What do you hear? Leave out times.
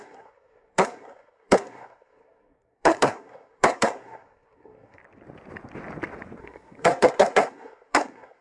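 Scoped semi-automatic rifle firing about nineteen shots in uneven strings.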